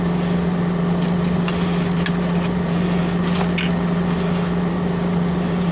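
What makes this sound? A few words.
machine hum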